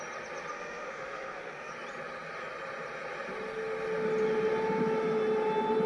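N gauge model passenger train running past on the layout track, its wheels giving a steady rumble with faint regular clicking. A steady whine comes in about three and a half seconds in and the sound grows louder toward the end.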